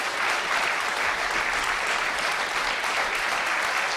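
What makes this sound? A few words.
audience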